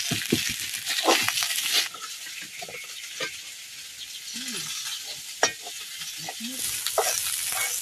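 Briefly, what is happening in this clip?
Chopped onion and onion leaves sizzling in hot oil in an iron wok, with a metal spatula scraping and knocking against the pan as it stirs.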